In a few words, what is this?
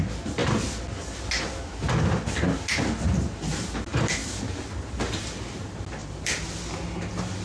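finger snapping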